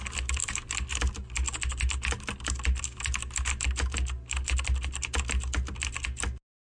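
Computer keyboard typing: a fast, uneven run of keystrokes over a low steady hum, with two brief pauses. The keystrokes stop abruptly about a second before the end.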